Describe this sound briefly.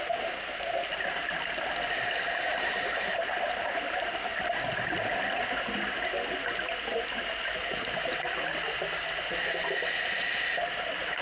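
Underwater ambience from a scuba diver's regulator: gurgling exhaled bubbles.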